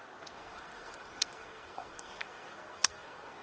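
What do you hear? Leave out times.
Hand work with a bucket of wet clay.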